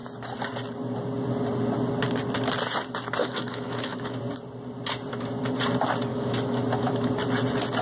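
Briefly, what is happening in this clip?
Paper envelope rustling and crinkling in irregular bursts of scratchy clicks as a kitten claws and bats at it, over a steady low hum.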